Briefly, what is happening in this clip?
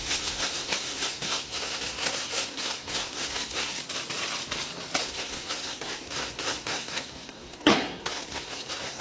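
Hair-colouring brush stroking lightener paste onto strands laid over aluminium foil: rapid, repeated brushing strokes with crinkling of the foil.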